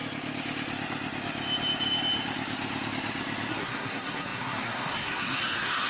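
A motor vehicle's engine running steadily, with some high wavering tones near the end.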